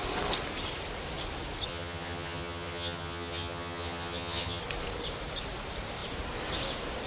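A flying insect buzzing steadily, bee- or fly-like, with a few light rustles of leaves and twigs as fruit is pulled from a nectarine tree.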